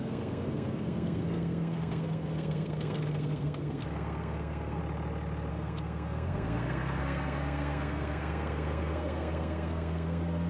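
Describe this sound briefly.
Stock 24-valve VP44 Cummins 5.9 L straight-six turbo-diesel under way, its exhaust running through a factory-size pipe with an aftermarket muffler and turndown.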